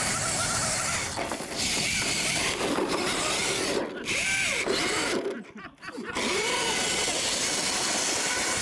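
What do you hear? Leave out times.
Electric R/C monster truck's motor whining in repeated throttle bursts as it is driven hard on dirt, the whine rising and falling and dropping out briefly several times when the throttle is let off.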